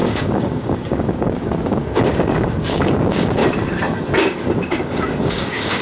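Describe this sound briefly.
Drilling rig floor machinery running steadily.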